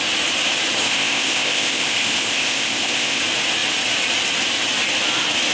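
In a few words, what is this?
rain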